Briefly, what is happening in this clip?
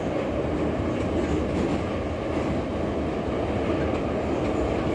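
Moscow metro Ezh3 train running, heard from inside the passenger car: a steady rumble of wheels on rail.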